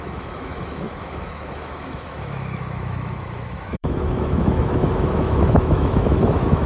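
Wind buffeting the microphone over the rumble of a vehicle moving along the road. About halfway through the sound drops out for an instant, and after that the wind rumble is louder and gustier.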